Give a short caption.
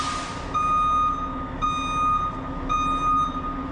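A farm machine's reversing alarm beeping steadily in an even rhythm over a running diesel engine.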